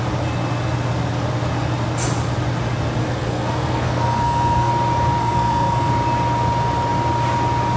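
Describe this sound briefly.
Steady background noise with a low hum, without speech.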